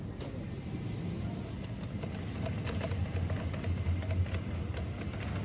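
Shopping cart rolling over a tiled supermarket floor: a steady low rumble from the wheels with small rattles and clicks from the wire basket, loudest about two thirds of the way through.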